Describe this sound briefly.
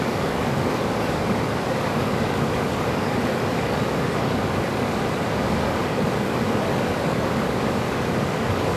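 Steady rush of a fast, shallow mountain stream running over rocks and small rapids.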